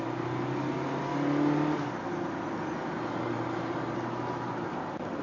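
Honda Freed+ Hybrid heard from inside the cabin while driving: a steady engine hum over road noise, the hum shifting in pitch about two seconds in.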